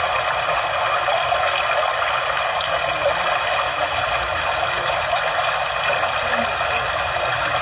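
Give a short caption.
Small forest stream flowing over rocks, a steady, fairly faint rush of running water.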